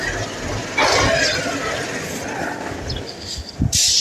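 A Ural truck's engine running at idle, with a short burst of hiss about a second in and a couple of sharp thumps near the end.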